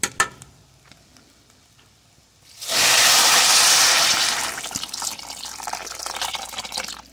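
Water poured into a pot of rice frying in hot oil, hissing and sizzling loudly as it hits the hot pan. The hiss starts suddenly about two and a half seconds in and dies away over about four seconds. A few light knocks of pot or utensil come at the start.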